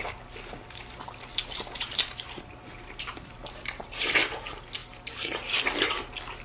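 Wet, juicy eating sounds from bites into slices of seedless watermelon, coming in a few short bursts about one and a half, four, and five and a half seconds in.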